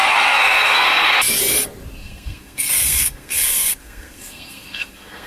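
Black & Decker heat gun blowing steadily, drying a fresh coat of spray paint on a brake caliper. It cuts off about a second in and is followed by softer, broken hissing.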